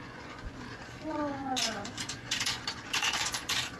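Marbles clattering down a plastic marble run, a quick irregular stream of clicks and rattles starting a little under two seconds in. Just before it a short voice falls in pitch.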